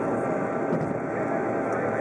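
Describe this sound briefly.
Airliner cabin noise at takeoff power: the engines run loud and steady through the takeoff roll, lift-off and start of the climb, heard from inside the cabin.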